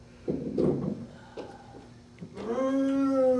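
A person's long, drawn-out vocal call, one sustained pitched sound that swells up about two and a half seconds in and arches slightly in pitch, preceded about half a second in by a brief low thump and rustle.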